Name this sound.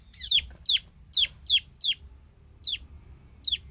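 prinia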